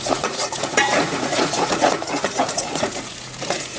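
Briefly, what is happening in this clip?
Curry-leaf, green-chilli and cashew paste sizzling in oil in a steel pan while a metal spoon stirs it, scraping and clicking against the pan.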